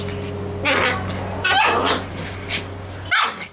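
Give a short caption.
Finnish Lapphunds barking in play.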